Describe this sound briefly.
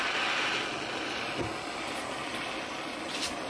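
Handheld butane blowtorch burning with a steady hiss while it heats a suspension arm's metal bush housing, to expand it and soften the rubber bush for removal.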